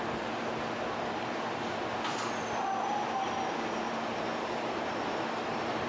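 Steady hum and whir of a stopped JR E353 series electric train's onboard equipment at a platform. About two seconds in there is one sharp click, followed by a brief faint tone.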